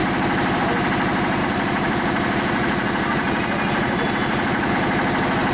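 A motor-driven machine running steadily with a fast, even pulsing clatter.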